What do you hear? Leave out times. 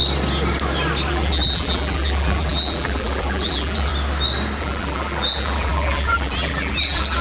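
Outdoor ambience with small birds chirping repeatedly over a steady background.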